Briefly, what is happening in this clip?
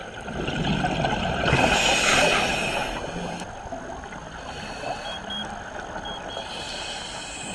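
Scuba diver breathing through a regulator underwater.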